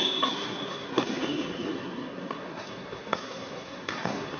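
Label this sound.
tennis ball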